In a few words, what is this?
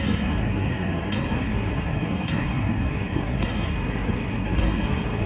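bell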